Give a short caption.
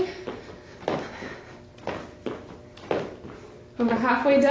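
Sneakers landing on a studio floor during side-to-side lateral jumps.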